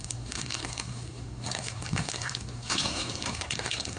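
Sticky glue-and-laundry-detergent slime being kneaded and squeezed by hand, making faint crackling, clicking squelches as it pulls apart between the fingers, with a couple of sharper clicks near the end.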